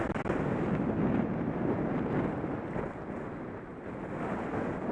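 Wind rushing over a helmet camera's microphone while skiing downhill, mixed with the hiss of skis on packed groomed snow. The rush swells and eases a couple of times.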